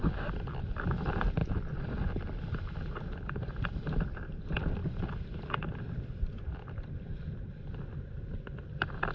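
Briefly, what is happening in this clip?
Wind buffeting the microphone with a steady low rumble, over water lapping and splashing around inflatable paddleboards on the sea, with scattered short splashes and knocks.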